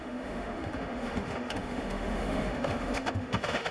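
Caterpillar D8 crawler bulldozer's diesel engine running hard under load as the machine works its tracks over a crushed pickup truck. Sharp clanks and cracks come through once a little before the middle and again in a cluster about three seconds in.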